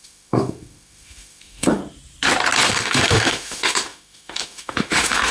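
Plastic laundry-product containers being handled: scattered crinkling rustles and light knocks, busiest about halfway through.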